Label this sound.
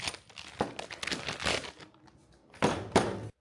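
plastic bag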